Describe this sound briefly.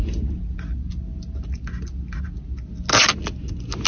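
Protective plastic film being peeled off a new car's glossy gear-selector and console trim: crackling and crinkling in clusters of sharp little rips, with quiet stretches between. A low steady hum sits underneath.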